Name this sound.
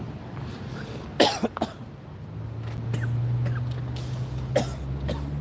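traffic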